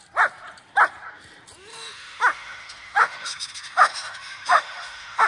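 A dog's squeaky toy squeaking as a Great Dane bites and tugs on it. The squeaks are sharp and short and come in a steady rhythm of about one every two-thirds of a second, with a quick run of higher, thinner squeaks about three and a half seconds in.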